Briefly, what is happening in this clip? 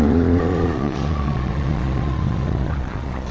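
Honda Monkey's single-cylinder four-stroke engine running through a Yoshimura exhaust, heard from the handlebars.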